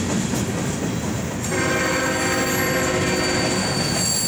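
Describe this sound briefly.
Freight cars rolling past with a steady rumble of steel wheels on rail.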